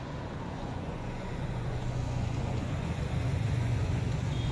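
Road traffic: a car's engine and tyres running by on the road, growing louder about halfway through.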